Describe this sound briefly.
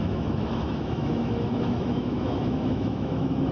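Steady engine and road noise inside a moving city bus.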